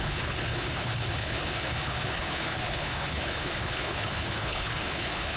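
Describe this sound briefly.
Kimchi pancake frying in oil in a nonstick pan.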